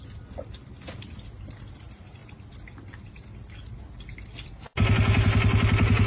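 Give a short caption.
Baby goat bleating.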